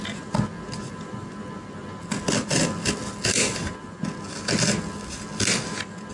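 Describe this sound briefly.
A kitchen knife slicing an onion on a ceramic plate: about half a dozen sharp clicks as the blade cuts through and strikes the plate, unevenly spaced.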